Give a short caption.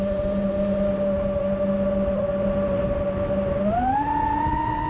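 Brushless motors and propellers of an iFlight Nazgul Evoque F5 5-inch FPV quadcopter, heard from its onboard camera, whining at a steady pitch.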